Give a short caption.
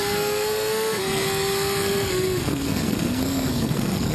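BMW S1000RR inline-four racing engine running hard at high revs, its pitch rising and dipping with the throttle, with wind rush over the bike.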